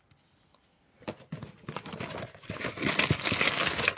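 Plastic toy mystery-pack wrapper crinkling as it is handled: scattered rustles from about a second in, building to a dense, continuous crinkle in the second half.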